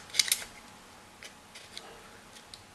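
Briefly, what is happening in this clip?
Slide of a disassembled full-metal Colt 1911 CO2 airsoft pistol being handled: a short scrape.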